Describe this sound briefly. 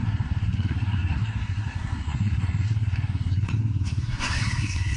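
A steady, low, pulsing engine-like rumble runs throughout.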